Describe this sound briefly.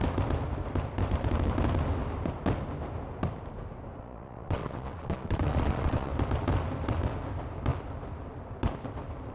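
Aerial fireworks display.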